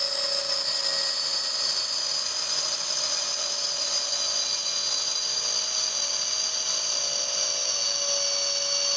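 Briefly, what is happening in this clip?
Air whistling in an underground station's waiting room after an express train has passed through the tunnel.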